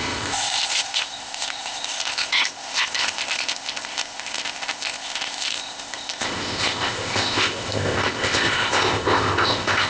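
Hands handling a hard plastic Helicoil thread-insert kit case on a wooden workbench: a string of light clicks, taps and rattles as it is picked up, turned over and set down.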